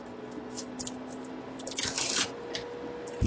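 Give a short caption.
Adhesive tape being peeled off the plastic shell of a full-size football helmet: a few short crackling rips spread out.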